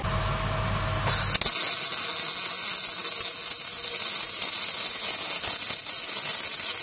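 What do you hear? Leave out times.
ESAB C200i MIG welder arc running on thin stainless steel sheet with stainless wire, set to the lowest power.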